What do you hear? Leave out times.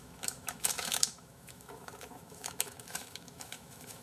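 Crinkling and crackling of a snack pouch of seasoned seaweed flakes (dol-jaban) being handled and torn open.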